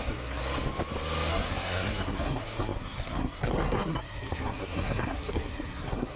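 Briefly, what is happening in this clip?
BMW K1200R Sport's inline-four engine under way, its pitch climbing and dropping back several times as the bike pulls through the gears, with wind buffeting the camera's microphone.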